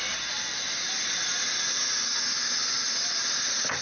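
Large vertical band saw running steadily with a high, hissing whine. Near the end comes a short squeak that sweeps down in pitch.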